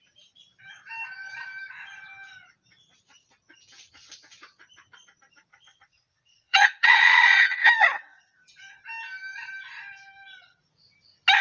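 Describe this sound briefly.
Red junglefowl roosters crowing back and forth.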